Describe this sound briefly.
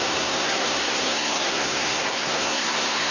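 Gas-fed flame spray gun running with a steady rushing hiss as it sprays zirconia ceramic thermal-barrier coating onto a turbo exhaust manifold through a flame of about 1,640 °C.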